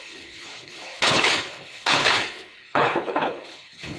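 Hands working inside an open HP 2515 inkjet printer: three short clattering, scraping noises about a second apart as plastic parts and a spray can are handled.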